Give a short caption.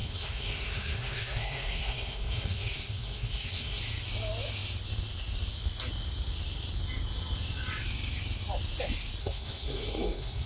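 Gas ring-burner torch flame hissing steadily with a low rumble as it heats a rebar butt joint to welding heat, about 1200–1300 °C, in gas pressure welding.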